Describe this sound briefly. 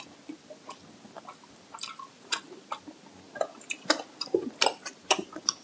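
Close-up chewing of crispy binagoongan (crispy pork in shrimp paste).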